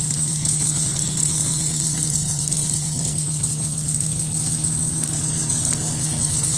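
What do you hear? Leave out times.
Vintage Scorpion Lil Whip snowmobile's small two-stroke engine idling steadily.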